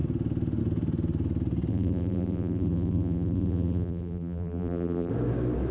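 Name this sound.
dirt bike engine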